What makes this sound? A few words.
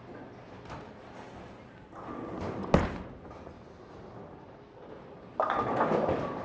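bowling ball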